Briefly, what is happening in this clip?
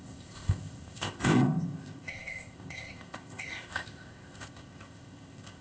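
Microwave oven humming as it runs.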